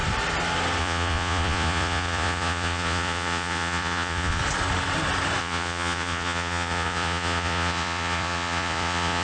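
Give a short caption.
Car engine running steadily at a raised speed while hooked by jumper cables to a semi truck's dead batteries, charging them.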